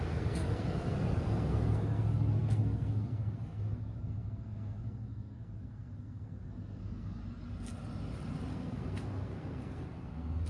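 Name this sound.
motor vehicle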